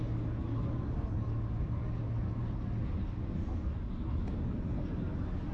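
Steady wind rush and road noise on a handlebar-mounted camera riding an electric scooter, with a low steady hum that stops about halfway through.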